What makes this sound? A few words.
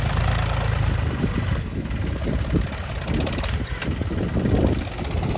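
tractor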